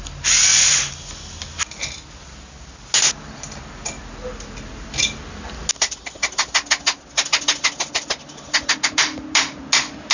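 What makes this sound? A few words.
blow torch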